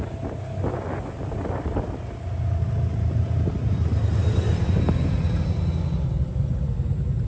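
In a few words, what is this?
buggy engine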